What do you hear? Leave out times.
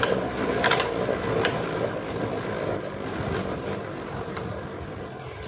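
Two Beyblade Burst spinning tops, Valkyrie Wing Accel and Nova Neptune, whirring and grinding on a plastic stadium floor.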